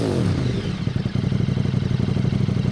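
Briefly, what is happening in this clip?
KTM 1290 Super Duke R's V-twin engine idling through an Akrapovic Evo exhaust with the baffle removed.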